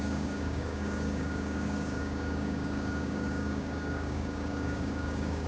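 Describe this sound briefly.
Carpet-cleaning extraction machine running steadily while chairs are cleaned: a low engine-like hum under a constant thin high whine and a rush of vacuum suction.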